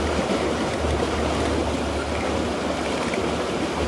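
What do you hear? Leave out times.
Small creek flowing steadily past debris at the bank, with a low rumble that comes and goes.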